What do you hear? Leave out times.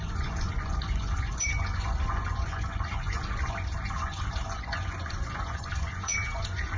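Steady running, gurgling water noise.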